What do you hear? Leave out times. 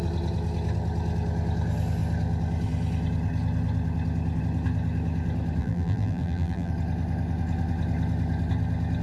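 Engine of a custom square-body Suburban dually idling steadily, heard from the side-exit exhaust as a low, even running note.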